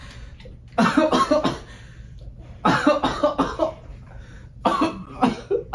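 A man coughing and retching in three bouts about two seconds apart, each a quick run of rapid coughs: a faked fit of throwing up.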